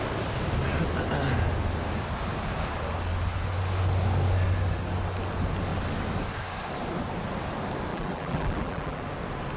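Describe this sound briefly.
Steady wind noise on an action camera's microphone, mixed with tyre hiss from a bicycle riding on wet pavement.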